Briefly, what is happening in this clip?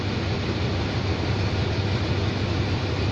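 Diesel-electric train locomotive idling while standing at the platform, a steady low engine hum.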